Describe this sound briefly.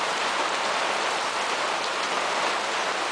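Heavy rain pouring steadily, heard from under a sailboat's canvas bimini.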